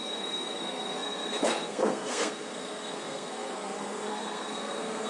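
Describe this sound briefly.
Handheld electric blower running, blowing air into a charcoal grill to fan the coals.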